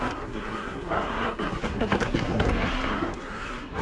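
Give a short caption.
Mountain bike tyres rolling over a rocky, gravelly singletrack, with a constant crunch of stones and many small clicks and knocks as the bike rattles over the rough ground, over a steady low rumble of wind on the microphone.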